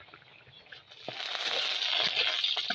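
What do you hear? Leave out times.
Food frying in hot oil in an iron wok.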